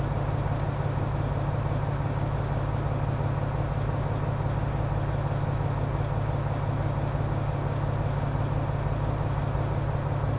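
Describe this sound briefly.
Engine idling steadily with a low hum.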